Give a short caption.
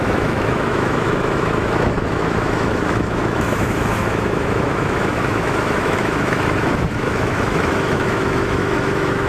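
Motorcycle riding in traffic: the engine runs under a steady rush of wind and road noise.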